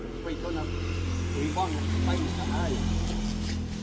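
Low rumble of a passing motor vehicle, swelling about a second in and fading near the end, under faint voices.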